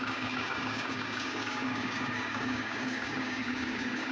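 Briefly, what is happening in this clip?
Motor-driven meat grinder with a cast-aluminium head running with a steady hum, grinding chocolate fish into crumbs that push out through the perforated plate.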